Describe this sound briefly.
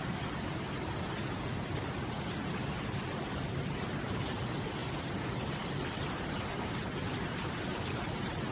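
Whitewater rapids of a fast mountain river rushing over boulders: a steady, dense hiss of water with no breaks.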